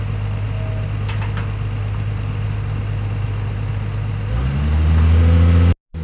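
Hydraulic excavator's diesel engine running steadily at low speed, then revving up about four and a half seconds in, rising in pitch and growing louder. The sound breaks off for a split second near the end.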